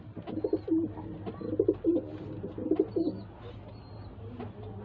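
Homing pigeons cooing in the loft: a run of low, pulsing coos over the first three seconds or so, then quieter.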